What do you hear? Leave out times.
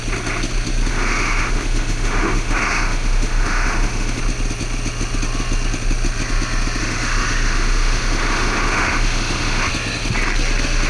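Snowmobile engine idling steadily.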